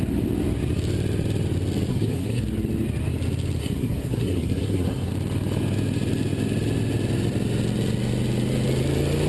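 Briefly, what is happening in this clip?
Suzuki SV1000S's V-twin engine, fitted with a Yoshimura exhaust, running at low revs while the bike crawls through traffic.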